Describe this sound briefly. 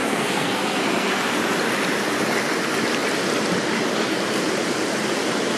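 Steady rush of whitewater river rapids.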